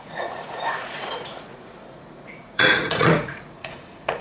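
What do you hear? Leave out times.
Pink silicone spoon-spatula stirring steamed rice and coconut milk in a glass bowl: faint scraping and light taps against the glass.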